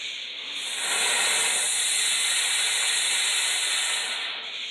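A firework hissing as it sprays sparks. The hiss swells loud about a second in, holds steady, and dies back near the end over a fainter constant hiss.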